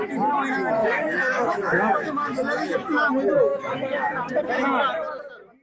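Several voices talking at the same time, overlapping chatter that fades out near the end.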